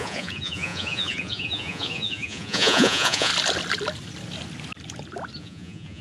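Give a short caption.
A hooked northern snakehead thrashing at the surface of shallow, weedy swamp water.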